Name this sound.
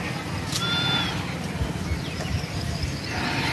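animal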